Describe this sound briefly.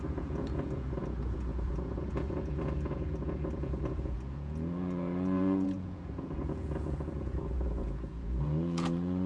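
Honda Accord 1.5-litre turbocharged four-cylinder, heard from inside the cabin through a loud aftermarket exhaust with PRL downpipe and front pipe and the resonator and muffler deleted.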